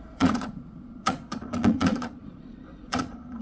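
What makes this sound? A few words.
cassette deck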